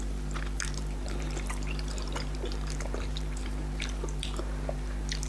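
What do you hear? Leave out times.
Two people eating fufu and pepper soup with their fingers: scattered soft chewing, lip smacks and small wet clicks as fingers dip into the soup and are licked, over a steady low hum.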